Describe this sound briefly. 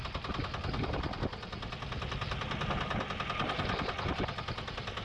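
Small fishing boat's engine running hard underway, a rapid, even stream of knocking firing pulses.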